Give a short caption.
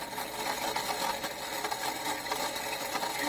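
A small machine running with a fast, steady mechanical clatter.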